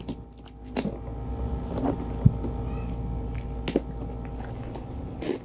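Plastic shrink-wrap on a cardboard product box being picked at and peeled by hand, giving irregular crinkles, crackles and clicks.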